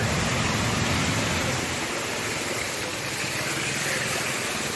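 A motor vehicle's low engine rumble, fading over the first two seconds, over a steady hiss.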